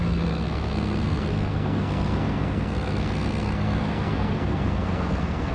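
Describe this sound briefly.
M113 tracked armoured personnel carrier driving, its diesel engine running steadily under load.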